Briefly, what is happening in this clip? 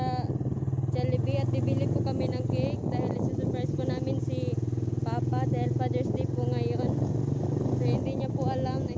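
Motorcycle engine running steadily on the move, with a person's voice over it.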